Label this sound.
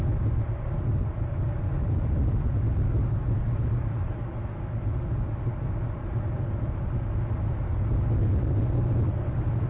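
wind and surf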